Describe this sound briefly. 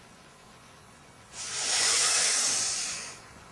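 A person taking deep, audible breaths.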